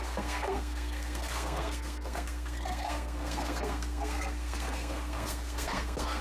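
Small boxes being set down and adjusted on a vinyl floor: a few light taps and clicks, the sharpest about a second in, then footsteps near the end, over a steady low hum.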